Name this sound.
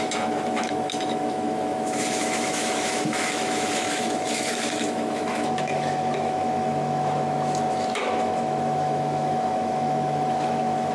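kitchen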